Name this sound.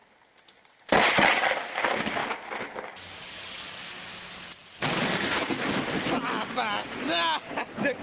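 rain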